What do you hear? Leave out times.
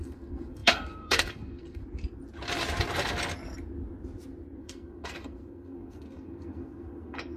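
Metal tools and parts clinking and clanking as they are handled.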